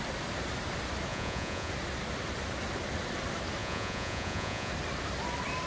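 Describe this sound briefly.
Water rushing steadily over a drop and down the concrete channel of a river rapids ride.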